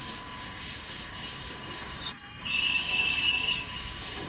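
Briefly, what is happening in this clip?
Cow licking her newborn calf: a steady rasping rub in quick repeated strokes.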